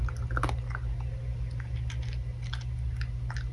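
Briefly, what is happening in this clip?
A cat crunching and chewing dry kibble, a faint, irregular run of small crunches and clicks, over a low steady hum.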